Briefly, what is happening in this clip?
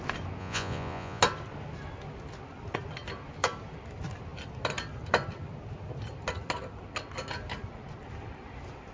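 Hand work at a van's steel wheel and hub: irregular sharp metal clinks and clicks as wheel bolts and the wheel are handled and fitted.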